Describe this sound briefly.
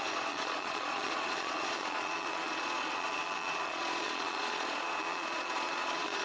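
8mm film projector running with a steady mechanical whirring clatter.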